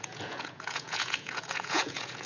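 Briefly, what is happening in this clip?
Plastic trading-card pack wrappers being crinkled and torn open by hand: an irregular, continuous run of crackling and crinkling.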